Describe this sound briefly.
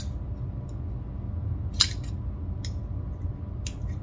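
A few small, sharp clicks of metal knife parts touching as the blade and pivot washer of a Benchmade Mini-Bugout folding knife are fitted into its handle.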